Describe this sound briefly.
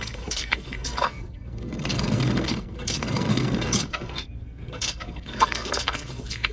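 Scraping and light clinking as a miniature metal toy wheelbarrow of wet cement is rolled over fine gravel and tipped out, and cement is poured from a toy mixer drum into it. Two stretches of scraping are broken up by many small ticks and clicks.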